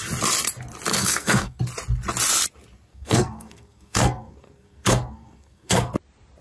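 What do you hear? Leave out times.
Slime worked by hand: a run of sticky pops and crackles as it is squeezed and pulled.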